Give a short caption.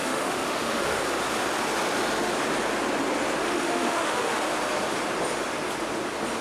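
Hong Kong double-decker tram running along its street track, heard from inside the upper deck.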